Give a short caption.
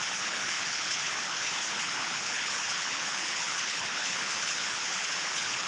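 Steady, even din of many powerlooms running together in a weaving shed, their clatter blended into a constant hiss-like noise with no single beat standing out.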